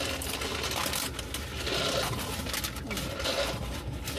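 Small mealtime noises: a man drinking from a large paper cup, with light clicks and rustles of handling.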